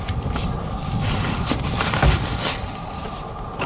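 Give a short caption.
Safari vehicle's engine idling with a low, steady rumble, with a few sharp clicks and knocks over it.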